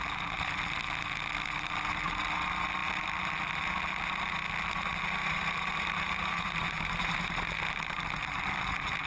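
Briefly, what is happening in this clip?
Racing kart engine running at high revs, heard onboard; its pitch slowly climbs and drops again as the kart accelerates and slows through the corners.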